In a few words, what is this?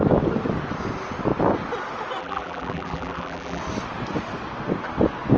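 wind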